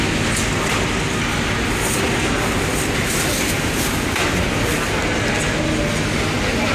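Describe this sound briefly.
Supermarket ambience: a steady low hum under faint, indistinct voices of other shoppers, with a few light clicks.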